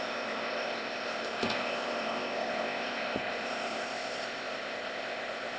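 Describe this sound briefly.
Handheld embossing heat tool blowing hot air steadily with a constant motor hum, shrinking a piece of black shrink plastic.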